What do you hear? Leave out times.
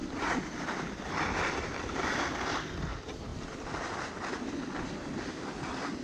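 Edges hissing and scraping over packed snow on a fast downhill run, with wind rushing over the microphone. The scraping swells in surges as turns are carved.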